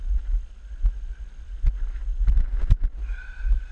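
Irregular thumps of footsteps and camera jostling while walking on a dirt riverbank, over a low, uneven rumble of wind on the microphone. A faint steady high tone comes in near the end.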